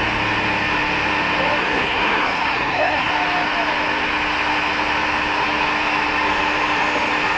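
Handheld electric heat gun blowing steadily, an even airy rush with a constant low hum, as it is passed over freshly screen-printed ink on a T-shirt to dry it.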